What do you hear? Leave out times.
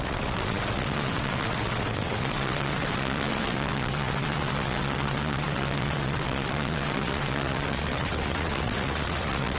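Radio-controlled model plane's 3W two-stroke gasoline engine, very loud and close, with wind rushing past.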